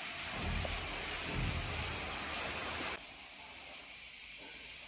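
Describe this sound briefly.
A steady high-pitched hiss, with faint low thumps and a few sharp knocks now and then.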